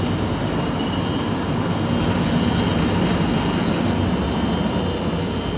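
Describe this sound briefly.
Tortilla production line machinery running: a loud, steady mechanical noise.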